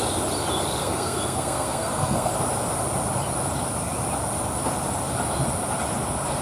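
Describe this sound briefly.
Bangladesh Railway Class 3000 diesel-electric locomotive running steadily as it approaches at speed on a through run, with a constant low engine rumble.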